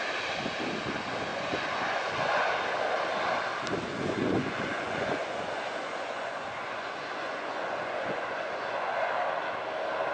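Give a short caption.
ATR 72-600 turboprop's engines and propellers on the landing rollout.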